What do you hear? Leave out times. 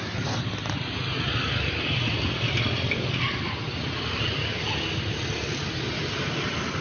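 Street traffic: small motorcycle engines passing over a steady low rumble of road noise.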